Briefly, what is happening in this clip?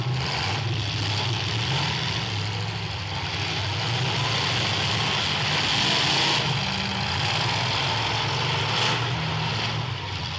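Several demolition-derby cars' V8 engines running and revving loudly together, with a few short knocks from cars hitting each other.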